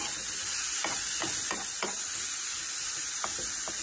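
Ground beef and onion sizzling in a frying pan, with a metal spoon stirring and breaking up the meat, clicking sharply against the pan several times.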